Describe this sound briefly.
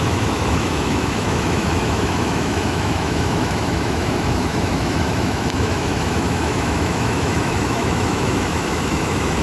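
Water cascading down a stepped stone channel, pouring over a series of small weirs in a steady, even rush.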